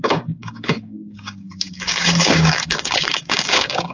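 A trading card pack wrapper or plastic packaging being handled and torn open. A few sharp clicks come first, then a dense run of crinkling and tearing from about halfway through.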